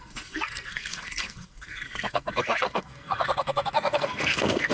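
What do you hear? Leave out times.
Domestic geese honking and calling while they swim and splash in a shallow pond.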